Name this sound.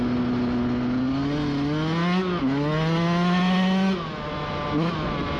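dirt bike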